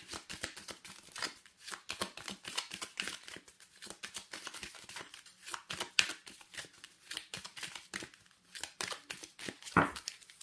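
Hand-shuffling a deck of oracle cards: a dense run of quick, soft clicks and riffles, with one louder tap near the end.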